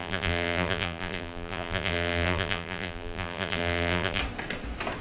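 Jack A3 computerized single-needle lockstitch sewing machine stitching through denim in several short stop-start runs. Each run is a steady motor whine with rapid needle clatter, at a top speed just raised to 4500 stitches per minute.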